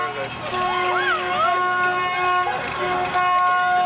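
Car horns honking in long held blasts in celebration, briefly breaking off about three seconds in, with people whooping and shouting over them.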